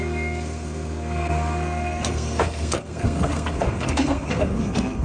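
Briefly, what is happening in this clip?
Diesel machinery running with a steady low hum and a held whine, as a big square straw bale is shoved into a walking floor trailer.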